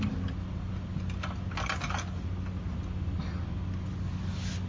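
A few scattered light clicks and clacks from a floor jack being set under the car, over a steady low hum.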